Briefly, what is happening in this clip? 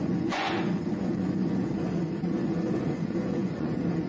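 Sharp knocks and clatters, about a dozen scattered through, over a steady low hum.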